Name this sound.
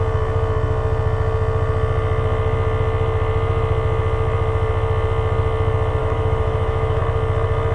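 tyre inflator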